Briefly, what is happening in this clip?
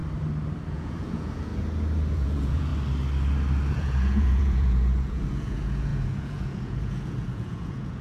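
Street traffic noise.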